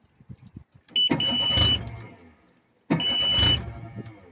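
Outboard motor's electric starter cranking the cold engine with the key pushed in for choke, in two short tries about a second apart. Each try is accompanied by a steady high beep from the remote control's warning buzzer.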